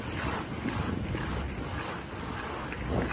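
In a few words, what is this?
air horn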